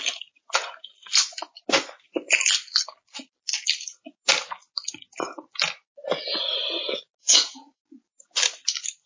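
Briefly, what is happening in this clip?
A person chewing crunchy food close to the microphone: a steady run of irregular, crisp crunches.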